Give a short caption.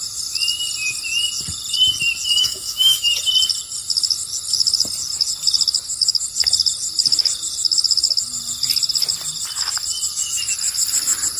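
Insect chorus of crickets trilling steadily in a high, fast pulsing buzz.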